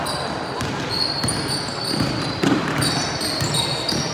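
Basketball bouncing on a hardwood court as a player dribbles, with short high squeaks of sneakers on the floor in a large echoing sports hall.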